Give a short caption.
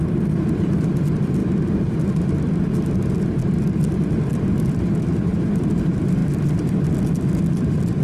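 Steady low rumble inside the cabin of a Boeing 737-800 as it rolls along the runway after landing: its CFM56-7B jet engines running, together with rolling noise from the ground, at an even level.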